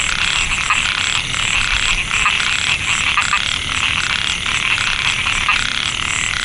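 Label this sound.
frog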